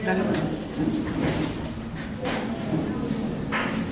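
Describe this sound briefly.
Indistinct voices talking, with a few sharp clinks of steel plates and bowls.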